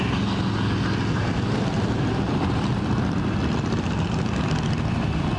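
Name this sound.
motorcycle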